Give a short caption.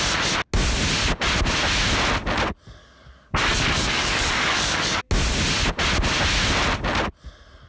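Loud hissing static, like an untuned radio.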